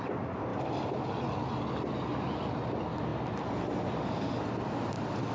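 Steady low rumble and hiss, with a few light clicks scattered through.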